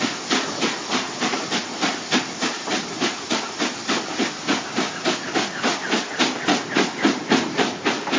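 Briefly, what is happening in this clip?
Steam locomotive working a train, heard from a carriage window a few coaches back.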